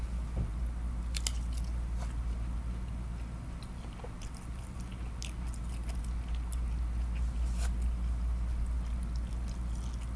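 Close-up chewing of spicy jellyfish, with scattered sharp clicks, over a steady low hum.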